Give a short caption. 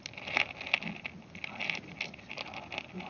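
Hamster running in a plastic exercise wheel.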